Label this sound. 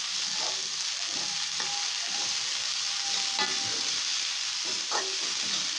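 frying pan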